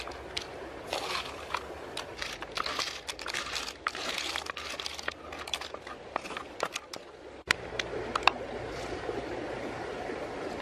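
Cockle shells clicking and clattering against each other, with leaves crinkling, as the cooked shellfish are handled on a leaf-lined tray. The sound cuts off suddenly about eight seconds in, giving way to a steady hiss with a couple more clicks.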